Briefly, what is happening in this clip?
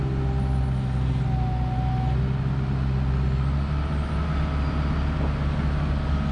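Case SR150 skid steer loader's diesel engine running steadily under load as the loader arms and bucket work.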